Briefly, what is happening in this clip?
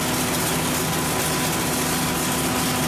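A 434-cubic-inch small-block Chevrolet V8 with a Holley carburetor and hydraulic roller cam running on an engine dyno. It runs steadily.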